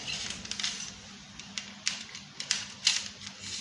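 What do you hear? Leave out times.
Scattered clicks, taps and rustles of a plastic LED tube light and its wire being handled, with a faint steady hum underneath.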